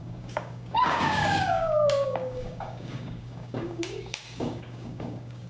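A single drawn-out cry falling steadily in pitch, starting about half a second in and lasting over a second, with a few light taps and clicks around it.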